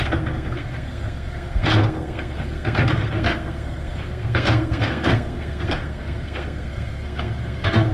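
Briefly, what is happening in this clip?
Komatsu crawler excavator's diesel engine running with a steady low drone, with frequent irregular clanks and knocks as its bucket digs into the dirt.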